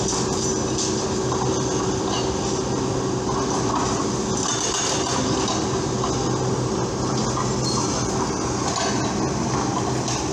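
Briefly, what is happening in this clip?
Excavator diesel engines running steadily at a construction site.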